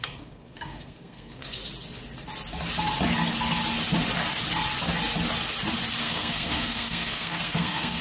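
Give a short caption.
A few light knocks and scrapes of a wooden spoon in an aluminium pot of heating pork lard.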